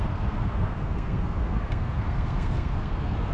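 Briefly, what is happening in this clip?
City street traffic heard from a bicycle.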